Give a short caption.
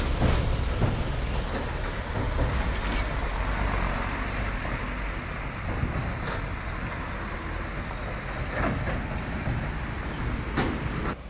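Truck engines running as heavy trucks pass one after another.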